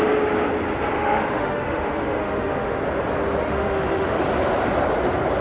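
Boeing 747-8F freighter's GEnx jet engines on final approach: a steady jet rumble with a faint whine that sinks slowly in pitch as the aircraft passes and heads away.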